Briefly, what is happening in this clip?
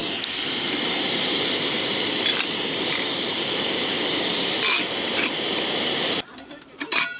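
Portable gas camping stove burner running under a stainless steel kettle of water, a steady hiss.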